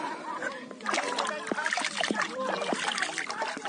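A hand splashing and stirring shallow, clear lake water over rocks. The splashing starts about a second in as a run of short, irregular splashes.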